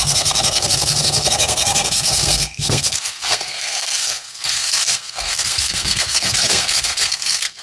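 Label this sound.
paint scraper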